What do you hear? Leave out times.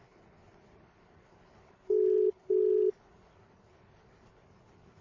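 Telephone ringback tone.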